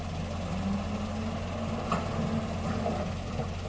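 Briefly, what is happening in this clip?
Diesel engine of a loaded Mitsubishi Canter dump truck running steadily at low revs as it crawls through a shallow river.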